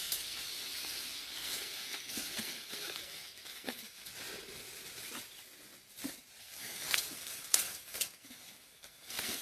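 Asian elephants feeding in dense bamboo undergrowth: irregular rustling, with snapping and tearing of leaves and stems as they pull and break off foliage.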